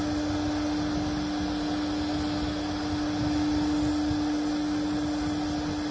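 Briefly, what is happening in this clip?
The 4.5 kW air-cooled spindle of a 1325 CNC router runs with a steady whine as its bit cuts a wooden sheet.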